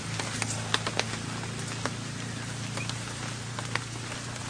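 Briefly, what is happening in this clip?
Light rain: a steady patter with scattered sharp drip ticks, over a low steady hum.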